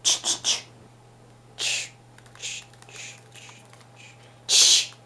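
Paper pages of a book rustling and crinkling in short bursts as a budgerigar pecks and tugs at them: three quick rustles at the start, a few softer ones, and a louder, longer rustle about a second before the end.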